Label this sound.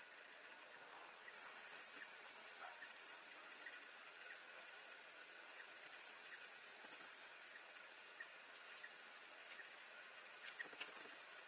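insects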